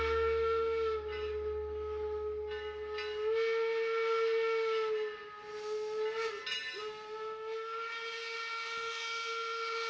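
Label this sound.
steam whistle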